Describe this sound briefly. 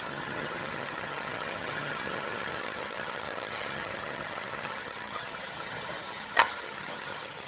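Scania hook-lift truck's diesel engine running at low revs as the loaded truck creeps forward.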